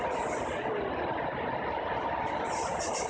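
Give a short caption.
BART rapid-transit car running at speed: a loud, steady rumble and hiss of wheels on track.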